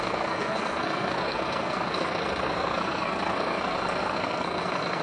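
An engine idling steadily, a constant even rumble and hiss with no change in speed.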